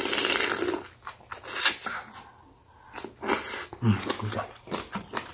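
A person slurping glass noodles from spicy beef soup (yukgaejang) for a little over a second, followed by wet chewing and smacking, with a short sip from a spoon near the middle.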